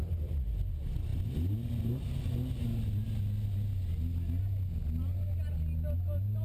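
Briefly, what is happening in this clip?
The engine of a 1979 Volkswagen Golf GTI race car idling steadily, heard loudly from inside the car.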